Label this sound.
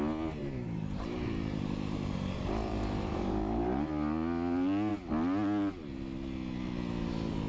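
motorcycle engine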